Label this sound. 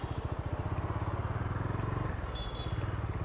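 motorcycle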